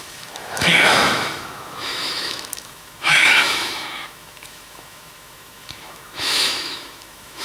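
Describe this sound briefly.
A person breathing sharply and noisily into a close microphone: about six separate breaths with pauses between them, two of them much louder than the rest.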